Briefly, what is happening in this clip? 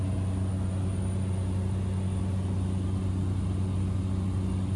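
Cessna 208 Grand Caravan's single Pratt & Whitney PT6A turboprop engine and propeller droning, heard inside the cabin: a steady, loud low hum with a thin high whine above it.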